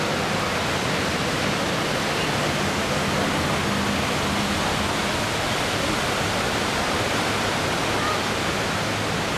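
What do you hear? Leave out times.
P-51D Mustang's Packard Merlin V-12 engine droning during an aerobatic routine: a faint low hum that shifts a little in pitch, under a steady rushing noise.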